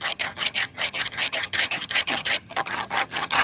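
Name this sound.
key scraping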